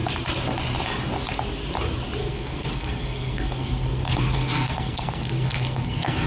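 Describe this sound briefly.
Wet smacking and small clicks of a baby monkey eating yogurt off a spoon, spread irregularly over the whole stretch, above a steady low hum.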